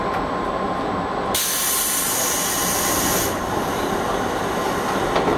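JR East 211 series electric multiple unit running slowly, heard from inside the front cab, with a steady rumble and a faint steady tone. A sudden loud hiss cuts in about one and a half seconds in and stops abruptly about two seconds later.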